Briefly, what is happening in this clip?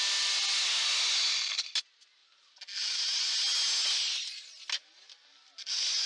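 Handheld electric power tool working into a wooden board.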